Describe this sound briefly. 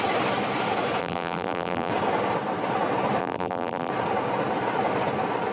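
Class 24 diesel-electric locomotive's six-cylinder Sulzer engine idling steadily, heard close up alongside the engine-room louvres while the locomotive stands waiting for the points.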